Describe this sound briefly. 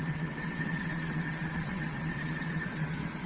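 Steady rushing airflow over a glider's canopy and fuselage, heard from inside the cockpit, with a faint high whistle that comes and goes over it.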